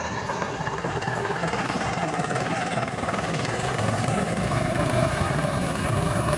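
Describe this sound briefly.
A pair of British Rail Class 20 diesel locomotives, each with an English Electric 8SVT V8 engine, passing close by under power.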